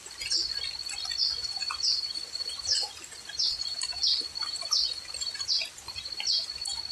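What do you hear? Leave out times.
A faint, high-pitched animal call repeating steadily.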